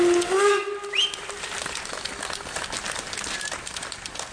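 Steam whistle of the DR class 50 steam locomotive 50 3501 sounding a long blast that steps up slightly in pitch and cuts off just under a second in. It is followed by a quieter hiss of steam and a run of irregular clicks as the locomotive moves off.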